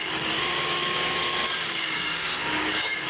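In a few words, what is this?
table saw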